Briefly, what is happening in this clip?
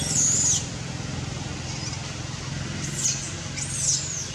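High-pitched animal calls: about a dozen short chirping notes that rise and fall, coming in loose clusters with pauses between, over a faint steady low hum.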